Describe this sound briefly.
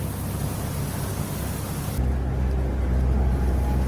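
Old Allis-Chalmers combine harvester running while cutting wheat: a steady engine drone with the threshing machinery, and a squeak from somewhere in the machine.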